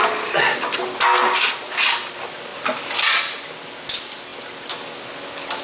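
Long cleaning rod being pushed through the open action into a .338 Lapua rifle barrel to probe for a lodged squib bullet, giving irregular metallic clicks and short scrapes, loudest near the start and about one and three seconds in.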